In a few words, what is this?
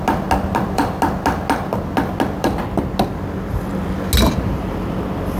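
hammer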